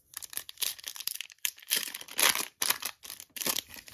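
Trading card pack wrapper crinkling as it is torn open and pulled off by hand, a run of irregular crackles that is loudest about two and a half seconds in.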